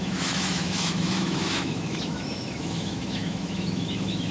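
Outdoor ambience: a steady low hum with scattered faint bird chirps, and a brief rustling noise about half a second to two seconds in.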